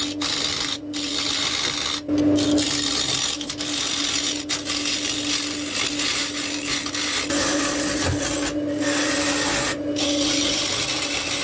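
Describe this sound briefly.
Gouge cutting a spinning wood blank on a lathe: a steady hiss of wood being shaved over the lathe's steady hum, broken several times by brief gaps where the cut stops.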